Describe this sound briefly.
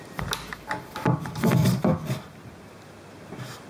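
Handling noise as the camera is moved around.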